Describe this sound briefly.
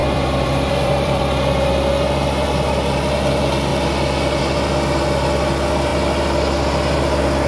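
Massey Ferguson 375 tractor's diesel engine running steadily under load as it pulls and drives a rotavator tilling the soil.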